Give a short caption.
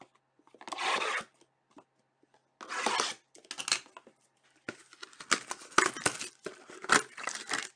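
Trading card boxes and packs being torn open by hand.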